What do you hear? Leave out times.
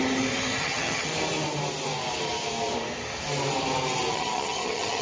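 Small angle grinder with an abrasive disc grinding down silicon bronze weld spots on sheet metal: a steady motor whine under a rough grinding noise, with the pitch shifting as the load changes and two brief dips.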